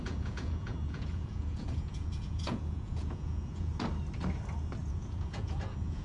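An engine running steadily at idle with a low, even throb, with scattered sharp metallic clanks and knocks over it.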